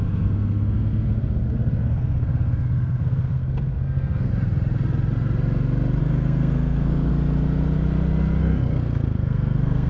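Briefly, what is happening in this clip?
Royal Enfield Classic 350's single-cylinder engine and exhaust running under way. The exhaust note drops and climbs again a few times as the throttle is eased off and reopened.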